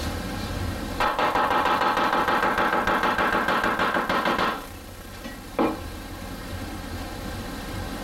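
Chinese cleaver chopping fast on a wooden cutting board: a quick, even run of strokes starting about a second in and lasting some three and a half seconds, with a single knock of the blade on the board before it and another after.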